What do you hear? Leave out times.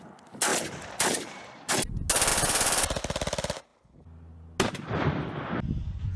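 Gunfire.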